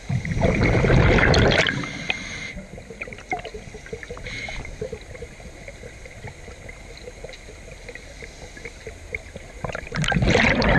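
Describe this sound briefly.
A scuba diver's regulator venting exhaled bubbles underwater.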